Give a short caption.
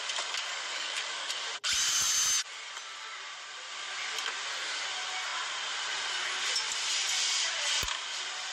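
Scraping and rubbing on the rusty sheet metal and burners of a gas furnace during cleaning, over a steady hiss.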